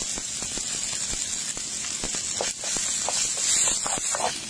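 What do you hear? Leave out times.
Curry spice paste sizzling hard in hot oil in a metal pan.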